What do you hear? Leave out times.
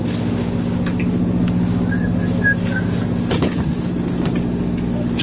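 Steady low motor hum.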